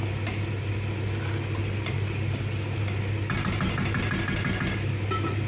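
Wooden spoon stirring a thick curry in a stainless steel pot, with a quick run of scraping strokes about halfway through, over a steady low hum.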